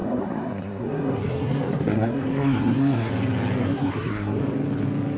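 Sprint car engines running at speed on a dirt track: a steady drone that shifts a little in pitch as cars go by.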